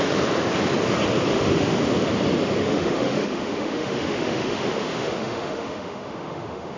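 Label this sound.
ocean waves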